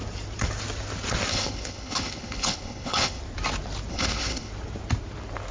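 A small hand digging tool chopping into grassy soil, about ten sharp strikes at an uneven pace of roughly one every half second, digging out the spot where a metal detector signalled strongly.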